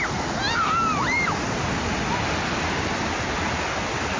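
Ocean surf breaking and washing up a sandy beach, a steady rush. A few short distant voices call out in the first second and a half.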